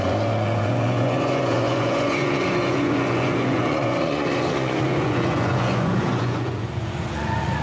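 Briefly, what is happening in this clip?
Big lifted mud trucks' engines running hard as they drive through deep mud on oversized tires.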